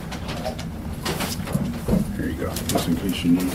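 A low, muffled voice murmuring indistinctly in the second half, with a few light clicks and knocks.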